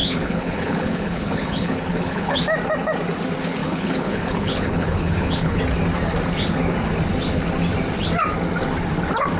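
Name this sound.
rubber chicken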